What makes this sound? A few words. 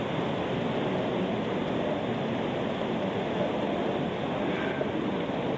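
crowd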